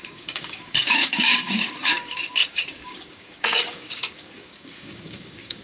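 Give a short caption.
Metal dishes and utensils clinking and scraping in scattered knocks.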